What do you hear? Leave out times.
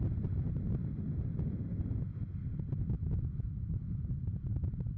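Wind buffeting the microphone of a camera on a moving motorcycle, a loud steady low rumble of wind and road noise at cruising speed.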